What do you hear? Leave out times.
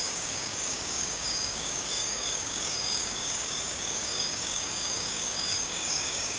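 An insect chorus of crickets at dusk.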